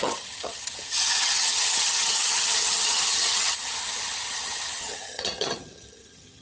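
Water poured into a hot aluminium cauldron of oil, meatballs and vegetables: a few metal clanks, then a loud sizzling hiss that eases after a couple of seconds to a softer sizzle. Near the end the metal lid clanks onto the pot and the sizzling is muffled.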